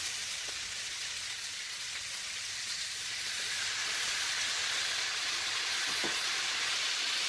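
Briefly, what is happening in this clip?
Yakisoba frying in oil in a frying pan: pork, cabbage, green pepper and noodles sizzling steadily.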